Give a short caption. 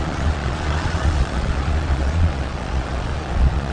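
Ocean surf: a steady rumble of breaking waves with wind buffeting the microphone, and several hissing rushes of water washing up the sand.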